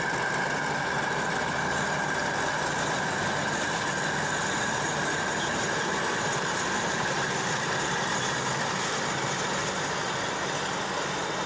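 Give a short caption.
Diesel locomotive of the State Railway of Thailand running light, without a train, as it passes. This is the helper locomotive that banks the express trains over the mountain. Its engine runs steadily throughout.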